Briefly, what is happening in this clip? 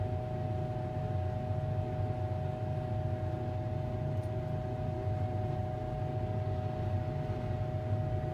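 Steady drone of a fume hood's exhaust fan.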